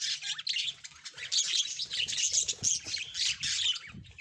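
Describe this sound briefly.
Budgerigars chattering continuously in many overlapping high calls.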